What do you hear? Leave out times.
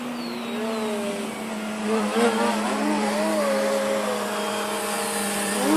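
Extreme Flight 48-inch MXS electric aerobatic RC plane flying, its Torque 2814/820 brushless motor and 12x6 APC propeller whining.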